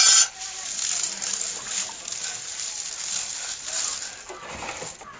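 Dry straw rustling and crinkling as a handful is crumpled and broken up at a clay stove. It opens with a loud brief rustle close by, then goes on as a steady crinkling rustle, fading about four and a half seconds in.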